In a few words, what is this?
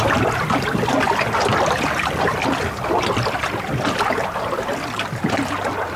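water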